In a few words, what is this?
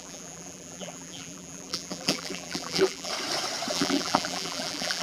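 alligator splash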